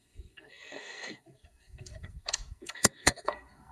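Handling noise as a large cone air filter is worked into place on a car's intake pipe: a brief rustle about half a second in, then a quick series of sharp clicks and taps as it knocks against parts in the engine bay.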